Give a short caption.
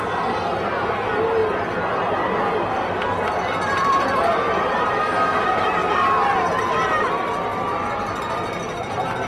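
Football stadium crowd.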